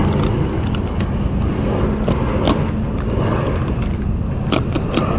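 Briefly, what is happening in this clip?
Light clicks and scrapes of handling over a steady background hiss.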